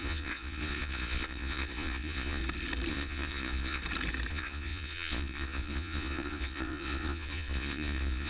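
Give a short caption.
Mountain bike ridden along a forest dirt trail, heard from a camera mounted on the bike: a loud, steady low rumble of tyre and trail noise with many small knocks and rattles from the bumps.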